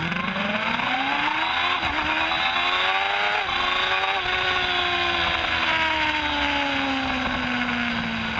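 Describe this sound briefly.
Middleweight sport bike engine recorded onboard, idling with a heavy low rumble.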